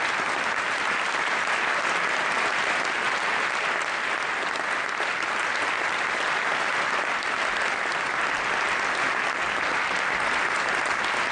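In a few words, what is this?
applause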